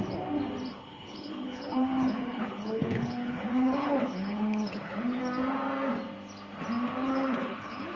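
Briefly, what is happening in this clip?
Cattle mooing, many short calls in quick succession, some overlapping. Beneath them runs a steady hum and an even, fast, high-pitched ticking.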